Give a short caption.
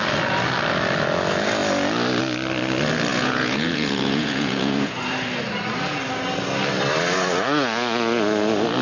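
Several motocross motorcycle engines racing on a dirt track, revving up and down through the gears as bikes pass one after another, with pitches sliding up and down as they go by.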